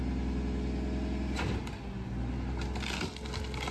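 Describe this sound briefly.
Rear-loader garbage truck's diesel engine running steadily.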